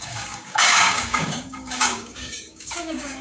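A metal plate scraping and clattering as a hand scoops food from it, in a few short bursts, the loudest about half a second in.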